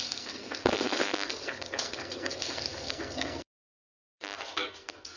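Crushed badi (sun-dried lentil dumplings) frying in hot oil in a steel kadai, sizzling and crackling, with a metal spatula stirring and scraping the pan. About two-thirds of the way through, the sound cuts out suddenly for under a second, then comes back quieter.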